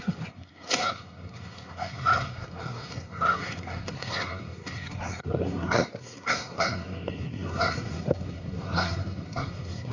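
A flock of waterfowl on a lake calling with short, repeated honking calls, overlapping and coming several a second at times, over a steady low rumble. A single sharp click stands out about seven and a half seconds in.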